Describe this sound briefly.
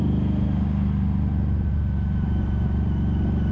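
Harley-Davidson V-Rod Muscle's liquid-cooled Revolution V-twin running hard through Vance & Hines Competition Series slip-on mufflers with the catalytic converters removed, the bike riding at speed. The engine note shifts in pitch several times as the throttle and gears change.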